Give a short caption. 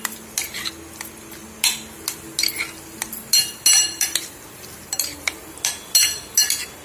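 Steel spoon stirring grated beetroot into yogurt in a bowl, clinking and scraping against the bowl in irregular sharp clicks.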